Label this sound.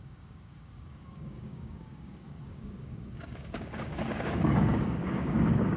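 thunder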